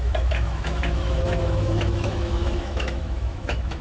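Scattered sharp metal clicks and taps of pipe wrenches being fitted and shifted on the steel casing of a submersible pump, over a steady low hum.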